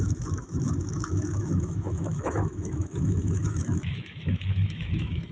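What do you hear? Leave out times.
Road noise inside a moving car in the rain.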